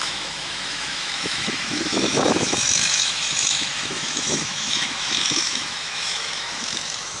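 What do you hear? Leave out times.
Diesel engine of a loaded semi dump truck pulling away through a muddy field, a steady drone that fades as the truck moves off.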